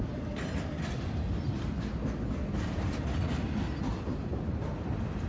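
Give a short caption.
CSX freight train cars rolling past in a continuous heavy rumble, with repeated clanks as the wheels strike the railroad diamond crossing and faint wheel squeal.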